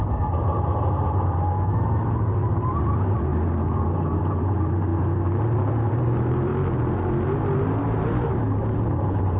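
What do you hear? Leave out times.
Dirt late model race car's V8 engine, heard from inside the cockpit at racing speed. The engine note rises and falls as the car slows for the turns and picks up speed again.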